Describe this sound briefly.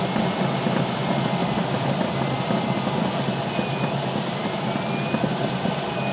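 Steady rush of airflow around a DG-505 glider's cockpit and canopy during the landing approach, with a faint thin tone that wavers slowly up and down in pitch.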